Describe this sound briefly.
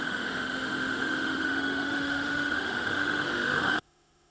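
Euro Rapido 110 underbone motorcycle's small four-stroke single-cylinder engine pulling under acceleration, with wind and wet-tyre hiss, its pitch and loudness slowly rising.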